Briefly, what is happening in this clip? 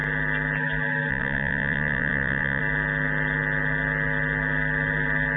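Steady electrical hum made of several fixed tones that stay level and unbroken throughout.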